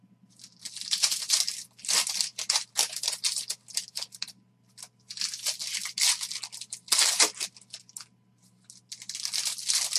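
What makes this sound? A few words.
card pack wrapper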